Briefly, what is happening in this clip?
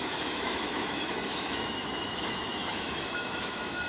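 New York City Subway train arriving on the elevated tracks: a steady rolling noise of steel wheels on rail, with thin, high, sustained wheel squeals above it.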